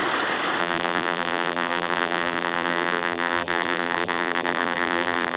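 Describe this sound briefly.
Mountain creek swollen with snowmelt rushing and splashing over boulders and small cascades, a steady rush of water.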